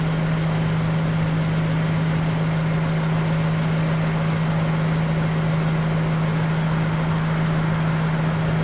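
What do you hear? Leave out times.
A steady low mechanical hum that neither rises nor falls.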